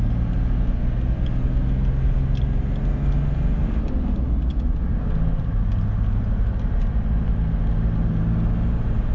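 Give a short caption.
Toyota Land Cruiser's engine and tyre noise heard from inside the cabin while driving on a highway: a steady low drone.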